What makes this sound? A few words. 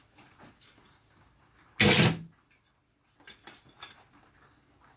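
table saw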